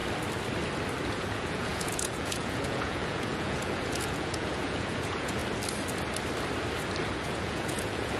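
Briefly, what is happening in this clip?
Steady rushing outdoor ambience with scattered faint ticks and rustles.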